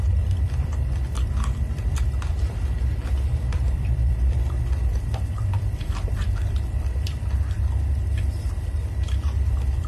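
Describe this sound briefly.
Uncooked red rice grains crunching as they are chewed, heard as scattered small clicks and crackles, with a metal spoon scooping through the dry rice. A steady low hum runs underneath.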